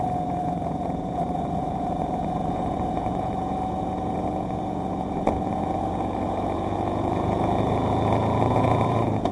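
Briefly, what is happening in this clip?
Motorcycle engine running at road speed through bends.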